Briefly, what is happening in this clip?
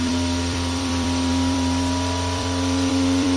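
A steady machine hum made of several tones that drift slowly upward in pitch.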